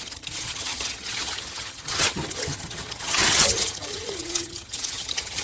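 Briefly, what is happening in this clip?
Plastic packaging crinkling and rustling as a plastic mailer bag is cut and torn open and the clear plastic wrap inside is handled.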